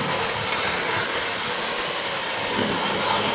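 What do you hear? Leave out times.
Märklin model diesel locomotive running along the track.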